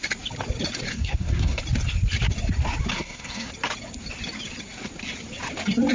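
Plastering trowel scraping and tapping on wet cement render, an irregular run of short scrapes and clicks, with dull low bumps through the first half.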